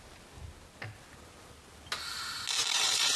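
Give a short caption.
MIG (wire-feed) welder arc crackling as steel is welded, in four runs.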